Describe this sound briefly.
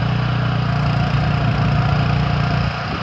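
Kellfri towable backhoe's 9 hp petrol engine running steadily, powering the hydraulics as the boom and bucket dig.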